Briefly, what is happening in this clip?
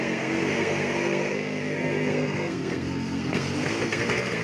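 Small motorcycle engine running steadily at low road speed.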